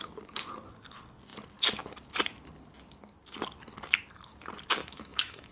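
Close-miked chewing of a Cajun-sauced prawn: soft, wet mouth sounds broken by a few sharp, crunchy clicks.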